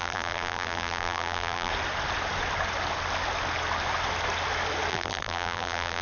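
Shallow river rushing over stones: a steady, unbroken rush of running water, with a single sharp click about five seconds in.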